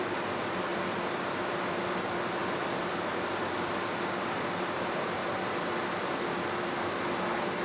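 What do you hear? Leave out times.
Cremation retort running, its burners and combustion blowers making a steady rushing noise with a constant hum under it.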